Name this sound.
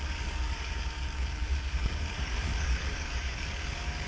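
wind noise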